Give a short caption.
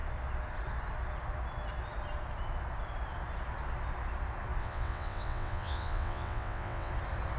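Outdoor ambience with songbirds.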